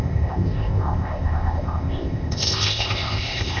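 Hot cooking oil in a stainless steel wok starts sizzling suddenly about two and a half seconds in, when a small bit of food drops into it: the oil has reached frying heat. Before that there is only a low steady hum and faint voices.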